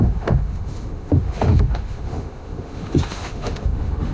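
A sit-on-top fishing kayak being paddled: several sharp knocks and short splashes as the paddle dips into the water and bumps the plastic hull, over a steady low rumble.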